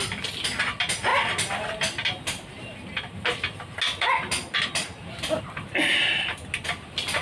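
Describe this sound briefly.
Irregular sharp clicks and knocks, repeated many times, with a few short rising calls in between.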